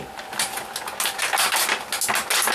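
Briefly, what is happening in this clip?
Scissors snipping through plastic blister packaging, with the plastic clicking and crackling.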